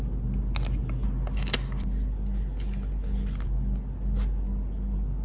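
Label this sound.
sticker sheet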